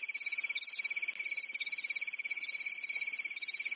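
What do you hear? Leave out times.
Night-time insect chorus.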